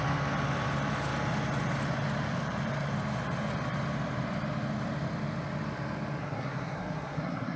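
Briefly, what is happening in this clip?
A Caterpillar crawler bulldozer ripping compacted soil with its rear shanks: a heavy diesel, with the steel tracks clanking and squealing in short high notes.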